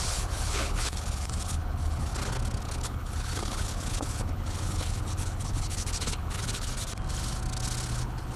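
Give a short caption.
Cloth rag wiping finish onto a wooden tabletop.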